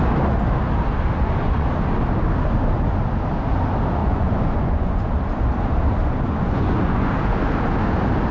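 Steady traffic noise from the bridge: a continuous, even rumble of vehicles with no single pass or horn standing out.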